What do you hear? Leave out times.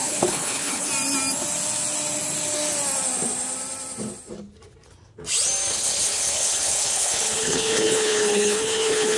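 An angle grinder runs against the wooden base of an old sewing machine, its motor note shifting as it is pressed into the work.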